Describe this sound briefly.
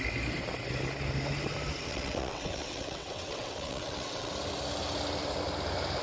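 Heavy diesel machinery running, an excavator and dump truck at work, the engine note rising and falling as it is worked.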